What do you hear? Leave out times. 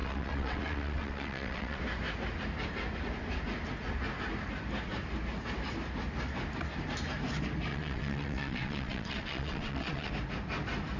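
A train running on the track.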